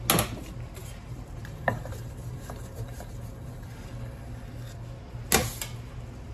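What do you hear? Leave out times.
Cake decorating tools and utensils handled on a work counter: scattered sharp clicks and knocks as things are picked up and set down.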